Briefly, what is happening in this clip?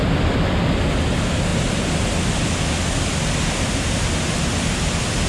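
Steady rushing of a waterfall and river water.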